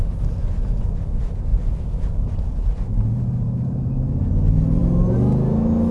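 Supercharged V8 of a 2020 Harley-Davidson F-150 heard from inside the cab: a low exhaust rumble while cruising, then the truck accelerates from about three seconds in and the engine note rises in pitch and grows louder.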